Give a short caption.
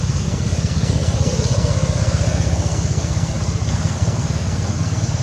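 A steady low background rumble.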